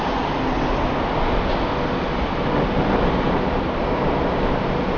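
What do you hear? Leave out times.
Diesel engines of a Volvo ECR235E excavator and a Volvo A30G articulated dump truck running steadily while the excavator digs and loads dirt and rocks. A few sharp knocks and clanks of bucket and rock come through now and then.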